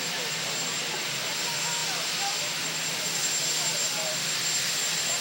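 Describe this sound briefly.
Helicopter turbine engines running steadily: an even, unchanging engine noise with no build-up or let-down, under faint, indistinct voices.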